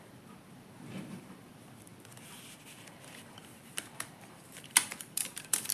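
A bundle of embroidery floss skeins being handled and wrapped with a small elastic band: faint rustling at first, then a quick run of sharp clicks and snaps in the last two seconds.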